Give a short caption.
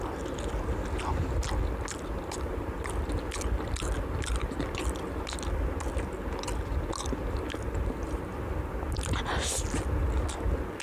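Close-miked chewing of a laddu, with many short wet mouth clicks and smacks.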